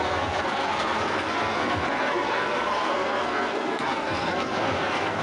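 Handheld butane blowtorch flame hissing steadily as it chars the sweet-sauce glaze on chicken skewers (dak-kkochi).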